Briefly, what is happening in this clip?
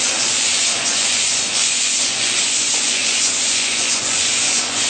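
Steady machine noise of an automated bread-roll handling line, an ABB delta picker robot working over a belt conveyor.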